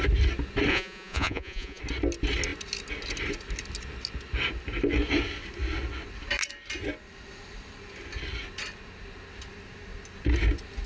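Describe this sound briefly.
Derrickhand climbing a steel drilling-rig derrick ladder: irregular metal clanks, clinks and knocks as hands and boots work the rungs.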